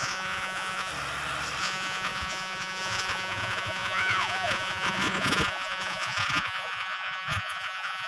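Farm tractor engine running as it hauls a trolley loaded with sugarcane. About four seconds in there is a short rise-and-fall call, and the low engine sound drops away about six seconds in.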